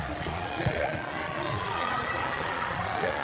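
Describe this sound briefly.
A basketball bouncing on a hardwood gym floor during a game, with a steady mix of players' and spectators' voices in the large, echoing hall.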